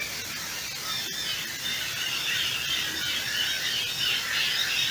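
Dense chorus of high-pitched animal calls at night, a continuous chatter that grows louder about one and a half seconds in.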